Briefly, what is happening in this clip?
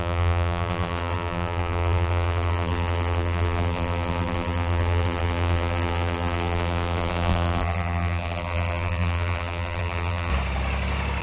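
Diesel engine of a REO M-series 2½-ton 6x6 military cargo truck running steadily as the truck drives slowly over rough ground.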